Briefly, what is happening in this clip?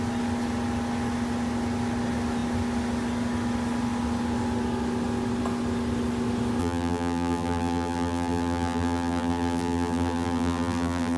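A workshop machine running with a steady, unchanging hum and a low rumble underneath.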